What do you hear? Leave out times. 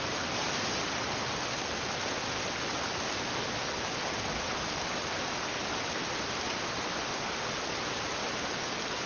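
Steady rain falling, an even, unbroken hiss of many drops.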